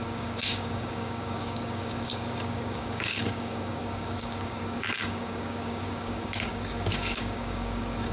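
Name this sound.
file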